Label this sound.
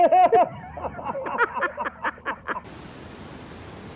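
creek water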